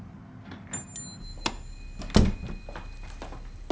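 A door clicking and then shutting with a thump about two seconds in, followed by soft footsteps on the floor.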